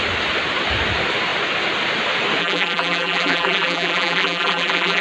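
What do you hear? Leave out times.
Heavy rain pouring down in a steady, even rush.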